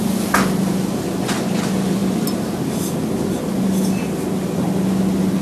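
Wire shopping cart rolling over a tiled floor: a steady low rumble from the wheels that fades and returns, with a sharp rattle about half a second in.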